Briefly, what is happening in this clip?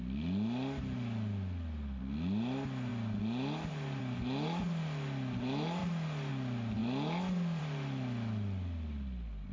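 Mitsubishi Toppo BJ's 660 cc turbocharged inline-four (4A30) revved while parked, heard at the tip of its HKS Hi-Power muffler.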